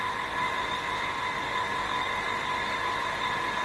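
Steady room noise: an even hiss with faint, steady high whining tones.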